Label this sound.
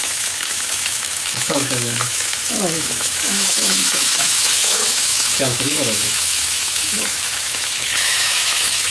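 frying fish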